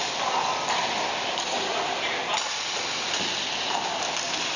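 Indoor hockey rink game sound: a steady hubbub of voices with sharp clacks of sticks and puck, about half a dozen through the stretch.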